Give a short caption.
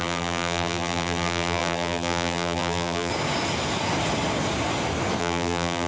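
Southeastern Electrostar electric multiple unit running slowly along the platform: steady rumble of wheels on rail.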